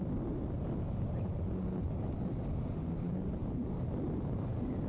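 Motorcycle riding at road speed: steady wind rush on the microphone over the low hum of the engine.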